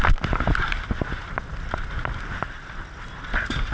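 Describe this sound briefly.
GoPro camera hung from a pit bull's neck knocking and rattling against the dog as it trots and runs, a quick run of clattering bumps.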